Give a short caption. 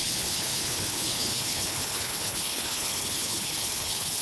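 Compressed-air spray gun spraying primer onto car bodywork in a steady hiss.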